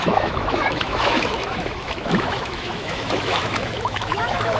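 Sea water sloshing and lapping right at the camera as it is carried through shallow water and lowered to the surface, with small splashes and drips.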